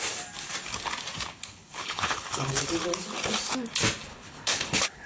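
Cardboard box of BMX parts being opened and handled: irregular clicks, taps and rustles of the packaging, with a brief low voice about halfway through.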